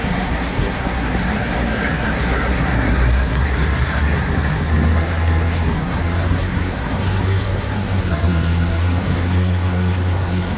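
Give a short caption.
Outdoor traffic noise.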